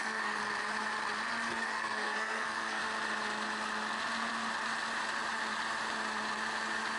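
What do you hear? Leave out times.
Countertop blender running steadily at one speed, blending a jar full of milk, papaya and banana into a smoothie.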